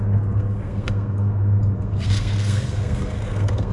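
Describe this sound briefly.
A steady low rumbling hum, with a few faint clicks and short hissing patches over it.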